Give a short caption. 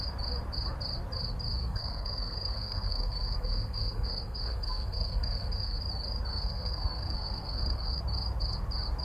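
A night insect chirping on one high pitch in a steady run of evenly spaced pulses, over a faint low rumble.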